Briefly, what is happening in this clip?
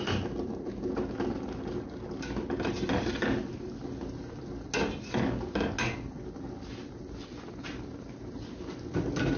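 A spatula stirring a thick yogurt-and-spice sauce in a stainless steel pot: repeated clacks and scrapes against the pot, over a steady low hum.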